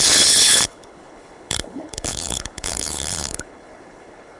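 Fly reel's click-and-pawl drag ratcheting while a hooked trout is played: a loud burst of rapid clicking in the first second, then shorter runs of clicking from about two to three and a half seconds in.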